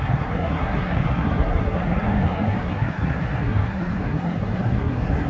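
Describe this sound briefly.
Steady low rumble of background noise.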